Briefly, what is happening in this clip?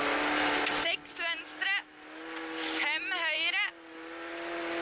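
Rally car engine heard from inside the cabin, pulling hard with its pitch slowly climbing through each gear.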